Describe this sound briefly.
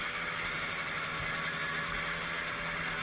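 Arctic Cat snowmobile engine running at low speed, heard from the rider's seat.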